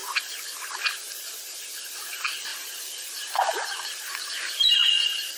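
Duck calls: scattered short calls, one falling in pitch about three and a half seconds in, and a louder, drawn-out higher call about a second later, over a faint steady hiss.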